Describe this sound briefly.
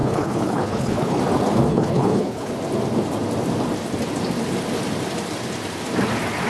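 Hail and rain pelting down.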